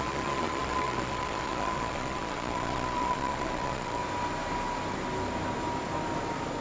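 Tramway du Mont-Blanc electric rack-railway train running uphill, heard from on board: steady running noise with a high, steady whine that sags slightly near the end.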